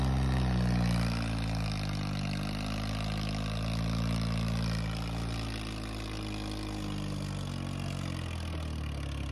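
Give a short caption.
Swaraj 855 tractor's three-cylinder diesel engine running under heavy load, hauling a fully loaded paddy trolley, at a steady pitch.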